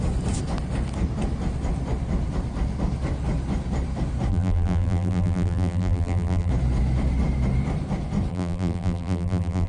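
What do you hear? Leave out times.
Boat engine running with a steady low drone.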